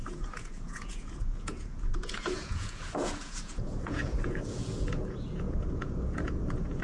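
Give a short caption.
Dense run of small clicks and taps from hard plastic parts of a Honda Motocompacto's headlight housing being handled and pressed into place.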